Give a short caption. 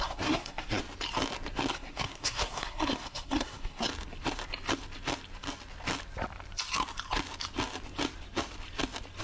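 Close-miked eating: a person biting into and chewing a yellow-crusted dessert, with rapid crunches and wet mouth sounds throughout.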